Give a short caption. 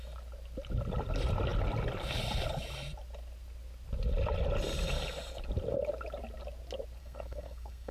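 Scuba regulator exhaust heard underwater.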